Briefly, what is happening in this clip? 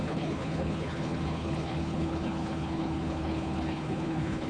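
Bristol Lodekka double-decker bus heard from on board, its diesel engine running at a steady note as the bus drives along.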